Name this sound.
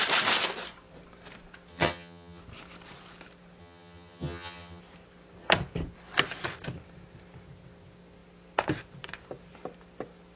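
rustling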